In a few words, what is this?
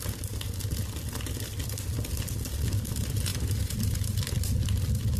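fire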